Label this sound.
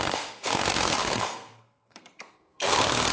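impact wrench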